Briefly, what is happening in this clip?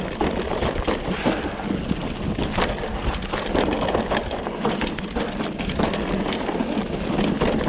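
Orbea Laufey mountain bike descending a dry dirt forest trail: constant tyre noise over dirt and leaf litter, with frequent knocks and rattles from the bike over the bumps. A low rumble of wind on the camera microphone runs underneath.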